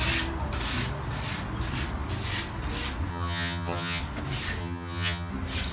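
Gloved hand scraping and scooping loose soil: a series of short, irregular rasping scrapes.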